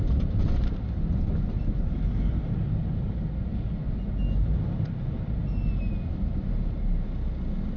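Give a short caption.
Steady low rumble of a truck's engine and road noise, heard from inside the cab while driving.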